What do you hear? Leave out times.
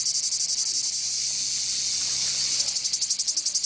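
Insect chorus: a loud, steady, high-pitched trill made of very fast pulses.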